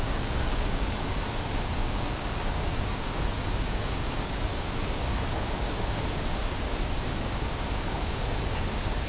Sollefteå, Sverige - Birds at dawn
On the World Listening Day of 2012 - 18th july 2012. From a soundwalk in Sollefteå, Sweden. Birds at dawn in Sollefteå. WLD